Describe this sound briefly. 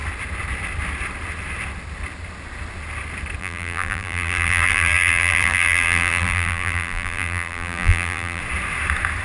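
Wind rumbling on an action camera's microphone during a chairlift ride, with rustling swells of noise now and then and a few sharp clicks.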